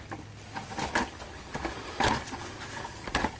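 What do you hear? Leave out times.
Footsteps on a concrete shop floor: scattered scuffs and light knocks.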